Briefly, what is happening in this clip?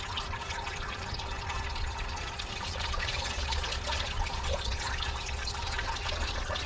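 Water circulating and splashing steadily in a 12 V blue-bowl gold concentrator, over the constant hum of its small electric pump, while wet sand is fed in for washing out fine gold.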